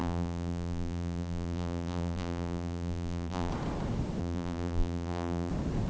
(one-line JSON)
{"title": "schaprode: st. johanneskirche - the city, the country & me: saint johns church", "date": "2013-03-08 14:58:00", "description": "confessional box rattling in draft (during storm)\nthe city, the country & me: march 8, 2013", "latitude": "54.51", "longitude": "13.17", "altitude": "4", "timezone": "Europe/Berlin"}